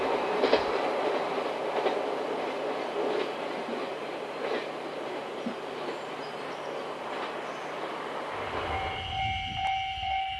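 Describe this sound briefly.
A freight train rolling away down the line.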